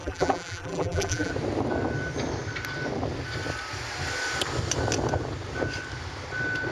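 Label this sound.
backup alarm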